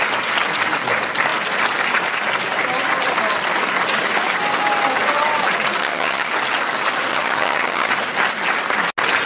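Large audience in a cinema auditorium applauding steadily, a dense patter of many hands clapping, with a few voices calling out in the crowd partway through.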